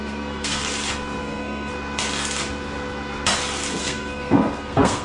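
Hammer blows: one knock at the start, then a quick run of strikes about a second apart near the end. Between them come three short scraping sounds.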